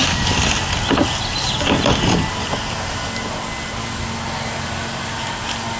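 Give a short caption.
A few sharp knocks and bumps on a plastic playhouse: one.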